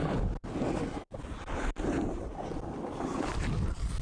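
Wind buffeting the microphone of a camera carried by a snowboarder riding downhill, over the hiss of the board sliding on snow. The sound drops out briefly three times in the first two seconds.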